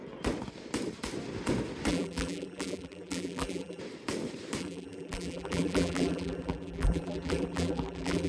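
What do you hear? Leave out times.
Fireworks display: a rapid, near-continuous string of bangs and crackles from rising comets and bursting aerial shells.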